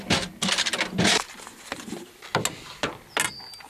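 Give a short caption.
Steel crowbar knocking and scraping against the metal underside of a MacDon draper header, a string of sharp irregular clanks as it is worked in to pry at the draper belt splice.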